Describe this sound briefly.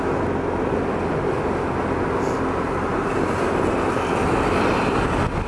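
Yamaha X-City 250 scooter running at road speed on a wet road: steady engine drone mixed with wind noise and tyre hiss.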